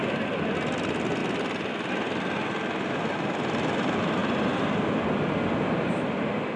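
Airport ambience: a steady rush of jet airliner engine noise with a faint high whine, fading in at the start and out just before the end.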